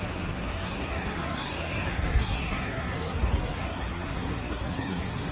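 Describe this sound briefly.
Wind buffeting the microphone in uneven low gusts, with a small bird chirping over and over in short, high, falling notes.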